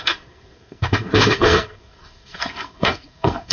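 Folded cardstock panels handled and set down on a hard tabletop: a few soft rustles and taps, the loudest cluster about halfway through and two more near the end.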